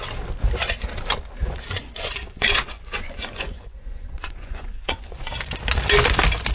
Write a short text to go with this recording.
In an underground mine, we are digging in aim to open a collapsed tunnel.